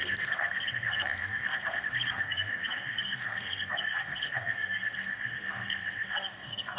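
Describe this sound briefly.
Night insect chorus.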